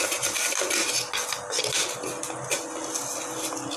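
Rapid light clicks and rattles of kitchen items being handled as salt is fetched, thickest in the first three seconds and thinning out after, over a faint steady hum.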